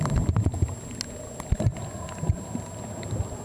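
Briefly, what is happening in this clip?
Muffled underwater sound from a camera just submerged over a coral reef: low surging water noise that swells and fades several times, with scattered sharp clicks.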